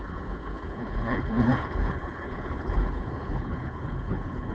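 Motorcycle running at steady road speed, its engine mixed with road and wind noise.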